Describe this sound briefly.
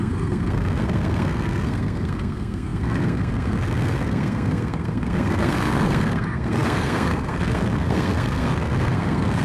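Loud wind noise on a helmet camera's microphone during a skydive. It begins as the jump plane's engine hum mixed with wind at the open door. After the exit it becomes a steady freefall wind rush.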